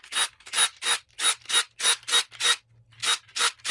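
Cordless power driver running the valve body bolts out of a 4L80E transmission, in short even pulses about three a second with a brief pause about three seconds in.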